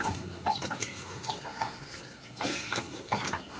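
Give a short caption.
Scattered light clicks and clanks from an old 22 hp diesel engine as its flywheel is turned over by hand, with birds chirping throughout. The engine has not fired yet.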